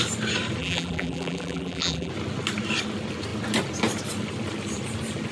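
Water boiling in a cooking pot: a steady low bubbling with a few scattered sharp pops and ticks, the loudest about one and a half seconds in.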